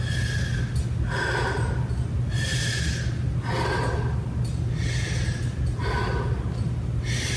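A man breathing faintly and evenly while holding a side plank: about seven soft breaths in and out, roughly one a second, over a low steady room hum.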